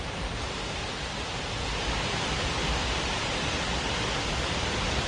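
Waterfall rushing down a rocky gorge, a steady full roar of falling water that cuts off suddenly near the end.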